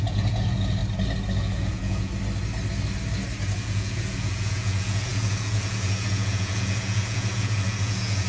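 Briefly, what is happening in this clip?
Buick 455 V8 with big-port heads, an Edelbrock Performer intake and a large Crower cam, idling steadily through its exhaust.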